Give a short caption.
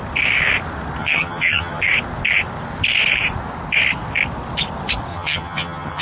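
Prairie dog alarm barks.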